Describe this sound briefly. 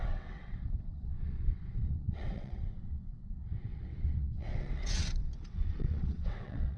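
A climber breathing hard in repeated heavy breaths.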